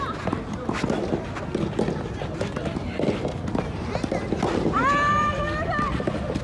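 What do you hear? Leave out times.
Soft tennis rallies: sharp pops of rackets striking the soft rubber ball and the ball bouncing on the court, at irregular intervals, with players' voices calling out between shots.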